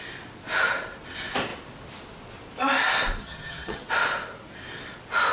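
A woman breathing hard under exertion: short, forceful breaths about every second or so.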